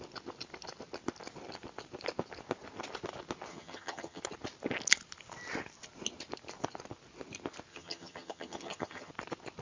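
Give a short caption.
Close-miked biting and chewing of a chocolate crispy cake with a cream filling: irregular crisp crunches and clicks over continuous soft, wet chewing.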